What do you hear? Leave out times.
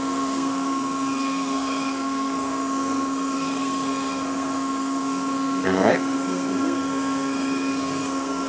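Steady electrical hum of medical equipment, holding several constant tones, with faint short beeps now and then.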